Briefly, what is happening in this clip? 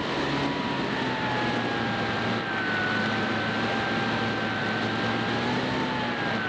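Motor and propeller of a radio-controlled model Cessna in flight, heard from a camera on the plane.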